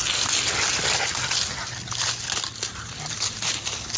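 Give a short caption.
Puppies play-fighting on dry fallen leaves.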